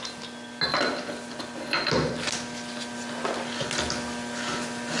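Sharp metal clinks as a steel spindle nut socket goes into a Dana 60 front wheel hub, several in the first two and a half seconds, then lighter scraping ticks as it is worked onto the inner spindle nut.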